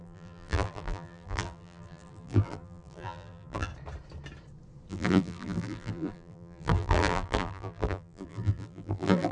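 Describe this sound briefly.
Plastic spray bottles and aerosol cans knocking and clattering against each other and the cabinet shelf as they are handled and lifted out, in a string of separate knocks and short rattles.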